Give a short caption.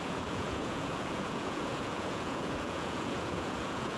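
Steady rush of creek water running over a shallow riffle.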